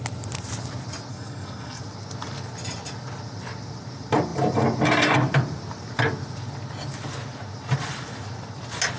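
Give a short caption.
Flatbed trailer strap winch being tightened with a winch bar.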